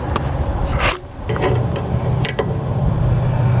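Metal hand tools being handled: a few light clicks and one louder clatter about a second in, over a steady low hum.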